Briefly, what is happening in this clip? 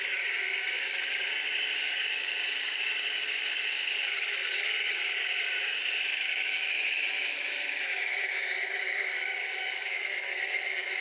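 Small electric motors and gearboxes of a radio-controlled scale-model Cat 966 wheel loader whirring and rattling as it drives and works its bucket, the pitch rising and falling with the load.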